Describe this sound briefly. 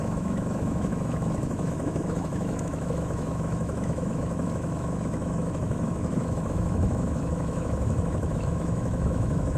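A small outboard motor on a dinghy, heard from aboard, running steadily at an even throttle.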